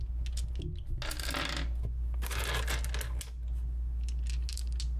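Plastic polyhedral dice clicking and clacking against each other in a hand and onto a wooden desktop as they are picked up and sorted into a set. There are two longer stretches of rattling, about a second in and again around two and a half seconds in, over a low steady hum.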